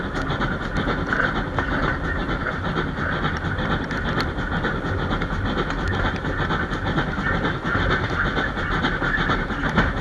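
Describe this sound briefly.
Steam-hauled passenger train heard from an open carriage window: the steady rumble and clatter of the coaches' wheels on the track as the train climbs a gradient behind a GWR 5700 class pannier tank.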